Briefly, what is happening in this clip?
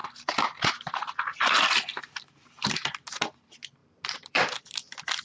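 A foil trading-card pack being torn open and the cards handled, with crinkling wrapper and cards sliding and flicking against each other.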